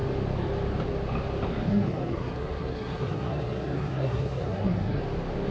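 Electric kerosene pump running, its small motor humming steadily as it sucks rainwater out of a flooded pig-barn manure pit.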